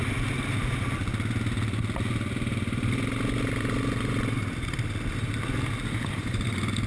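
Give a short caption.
Quad bike engine running as it is ridden, its note rising and falling several times with the throttle.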